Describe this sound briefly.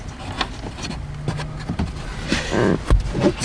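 Plastic clicks, knocks and rustling as a hand works the retaining clip on a Lexus LS460's cabin air filter cover behind the glovebox.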